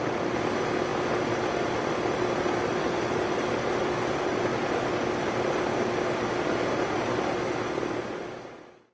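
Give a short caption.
Rheem 4-ton central air conditioner's outdoor unit, Copeland scroll compressor and condenser fan, running with a steady hum and fan noise.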